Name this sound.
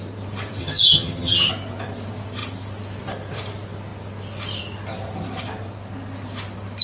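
white-eye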